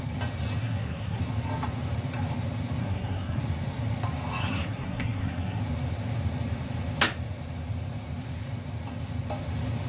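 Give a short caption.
Cherry jam boiling hard in a stainless steel pot under a steady low rumble, while a metal spoon skims off the foam, scraping and clinking against the pot now and then.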